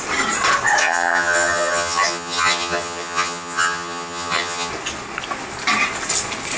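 Batter-coated boiled-egg fritters (egg bajji) frying in hot oil in a pan, crackling with scattered sharp pops. A short pitched call sounds about half a second in.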